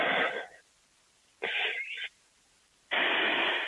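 A man breathing heavily and noisily, close to the microphone, while out of breath from hard exercise: three long breaths about a second and a half apart.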